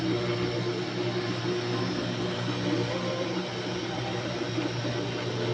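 Bench-mounted electric motor with a sanding disc spinning freely with no wood against it: a steady, even hum and whir.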